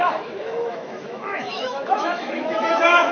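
Several voices of spectators and players talking and calling out over one another at a football match, with one loud, drawn-out shout near the end.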